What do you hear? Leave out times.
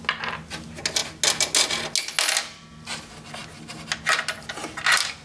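Wing nuts being unscrewed by hand from the polarity terminals inside a MIG welder's wire-feed compartment, with irregular light metallic clicks and rattles from the nuts and cable lugs.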